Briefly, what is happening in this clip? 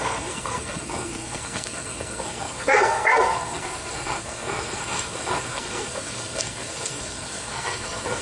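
Rottweilers panting, broken by three bursts of short, loud barks.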